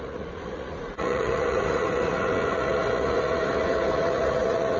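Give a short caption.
Antminer S9 ASIC miner's 120 mm cooling fan running, blowing out through a dual-exhaust silencer shroud: a steady rush of air.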